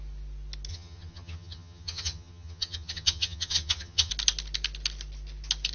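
Typing on a computer keyboard: a few scattered keystrokes, then a quick run of key presses from about two seconds in, over a steady low hum.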